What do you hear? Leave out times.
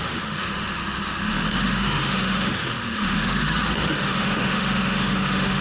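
Steady engine-like running sound.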